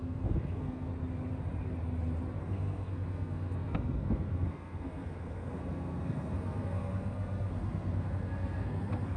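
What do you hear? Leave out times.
Large excavator's diesel engine running with a steady low drone.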